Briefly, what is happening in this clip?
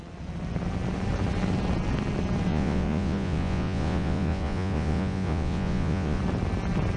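Quadcopter drone's electric motors and propellers spinning up with a rising whine.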